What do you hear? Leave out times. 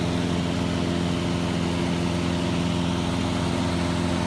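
Piston engine and propeller of a light single-engine airplane droning steadily, heard inside the cabin in flight. The drone's pitch shifts abruptly a few times.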